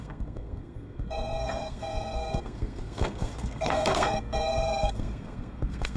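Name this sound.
telephone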